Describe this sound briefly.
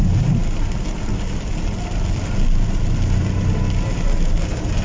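Car engine running and cabin noise, heard from inside a car driving slowly through a flooded street: a steady low hum under an even hiss.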